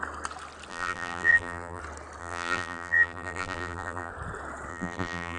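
Shallow stream running over rocks, with splashing as water is scooped up to wash a face. Two short, louder sounds come about a second and a half apart.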